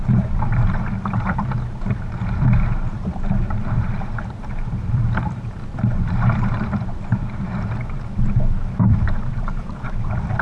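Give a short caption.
Water washing and lapping against the hull of a paddled canoe under way, with irregular sharp slaps of water and paddle strokes.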